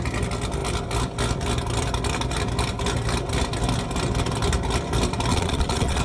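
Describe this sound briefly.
Pontiac GTO V8 engine running with a rapid, even pulsing exhaust note.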